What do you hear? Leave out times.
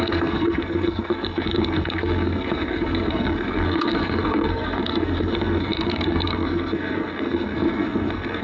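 Mountain bike rolling over a muddy forest trail, heard through an action camera's microphone: a steady rumble of tyres on dirt, with a few sharp knocks and rattles as it goes over bumps.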